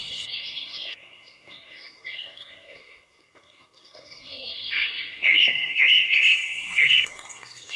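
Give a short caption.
Small birds chirping and singing in repeated short, high phrases.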